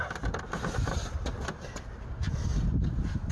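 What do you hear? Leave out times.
Scattered clicks, knocks and clinks of hand tools and metal fittings being worked on a hand-control linkage at a car's brake pedal.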